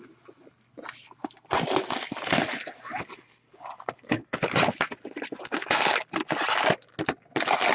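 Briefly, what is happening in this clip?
Packaging of a box of 2015-16 SP Authentic hockey cards being torn open and crumpled by hand: repeated, irregular bursts of ripping and crinkling wrapper.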